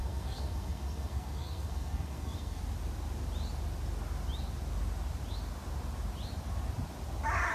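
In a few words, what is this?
birds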